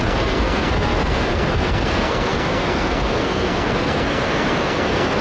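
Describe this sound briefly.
Heavy surf breaking in rough seas.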